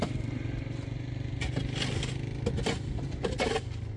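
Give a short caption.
Shovel scraping and clanking against a wheelbarrow and metal basin as concrete is shovelled up and tipped out, heard as a run of sharp, irregular knocks and scrapes.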